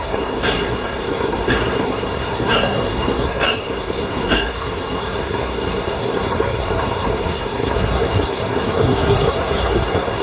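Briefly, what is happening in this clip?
Metal lathe running as it turns a steel truck axle spindle, the cutting tool scraping across the spinning spindle.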